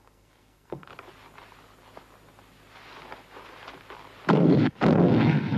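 A single thud about half a second in, then, about four seconds in, a sudden loud burst of rapid bangs and cracks that breaks off for a moment and starts again.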